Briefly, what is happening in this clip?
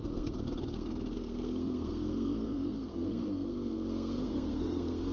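2016 KTM 200 XC-W dirt bike's two-stroke single-cylinder engine running under way, its pitch rising and falling with the throttle.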